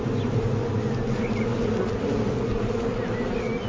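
Honeybees buzzing: a steady hum of several bees' wings, the tones wavering slightly against each other.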